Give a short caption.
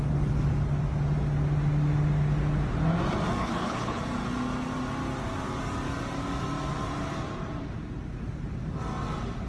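A Mopar muscle car's engine and exhaust heard from inside the cabin. It drones steadily at cruise.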